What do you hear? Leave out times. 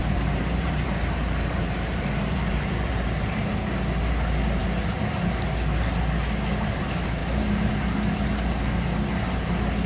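Steady background hiss with a low hum and rumble, even throughout.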